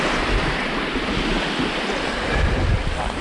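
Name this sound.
sea waves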